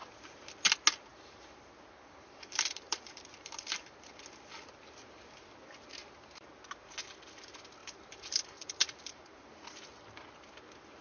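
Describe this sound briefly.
Crusty baked flatbread torn apart by hand, its crust giving short, crisp crackles in scattered clusters, along with soft handling of bread and fish.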